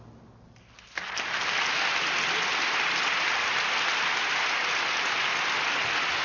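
Crowd applause, starting suddenly about half a second in and holding steady and loud.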